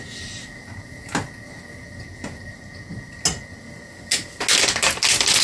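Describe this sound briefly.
A few scattered faint clicks.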